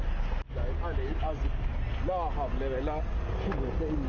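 Low steady rumble of a motorcycle riding in traffic, cut off abruptly less than a second in; then a person's voice in short phrases over continuing low traffic rumble.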